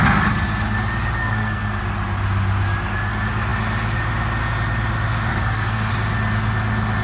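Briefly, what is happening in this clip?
Diesel locomotive running steadily as it hauls a train, with a high whine that wavers in pitch above the low hum.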